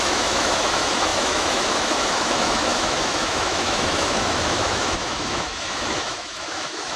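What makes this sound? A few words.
rain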